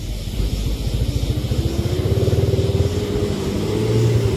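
Dump truck engine revving hard under load as the truck tries to drive out of deep mud, rising in pitch and loudness over the first two seconds and then held at high revs.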